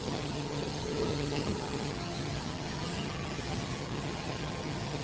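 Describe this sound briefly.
Hiroden 3950-series 'Green Liner' articulated low-floor tram rolling slowly into a station platform: a steady low rumble of wheels on rail.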